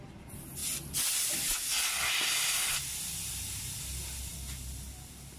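A click or two about half a second in, then refrigerant gas hissing out of a fridge capillary tube just cut with pliers. The hiss is strongest for about two seconds, then fades to a weaker steady hiss.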